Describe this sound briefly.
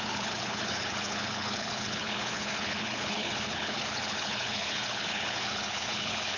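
Diesel-electric freight locomotives running, a steady engine drone under the dense rumble and hiss of the passing train.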